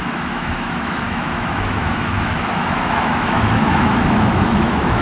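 Distant road traffic: a steady low rumble that swells gradually through the middle and peaks about four and a half seconds in, as a vehicle passes.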